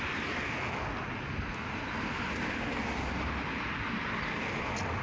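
Road traffic on a busy street: cars driving past close by, a steady rush of engines and tyres.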